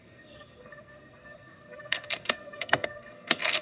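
Sharp metal clicks from a ratchet on a chain of wobble extensions being worked down onto a front spark plug: a quick run of three, then a few single clicks in the second half.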